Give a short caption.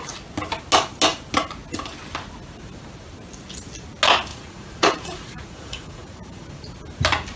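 Spoon clicking and tapping against a plastic bowl while stirring thickening slime, in irregular runs of quick clicks with short pauses between.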